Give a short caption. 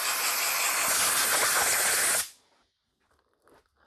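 Compressed-air blow gun hissing into a driveshaft slip joint, blowing out crusted old grease, in two long blasts.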